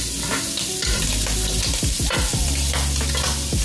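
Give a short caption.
Food sizzling and crackling in a hot frying pan, with sharp clicks among the steady hiss.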